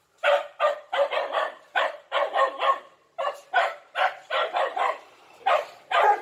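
Dogs barking at a neighbour's dog through the gate in a rapid, unbroken series of sharp barks, about three a second, starting just under half a second in.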